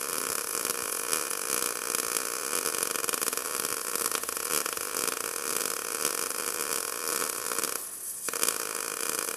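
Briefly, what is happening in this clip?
Merkle MobiMIG 180K MIG welding arc running steadily in the ColdMIG controlled short-circuit process, a continuous dense hiss.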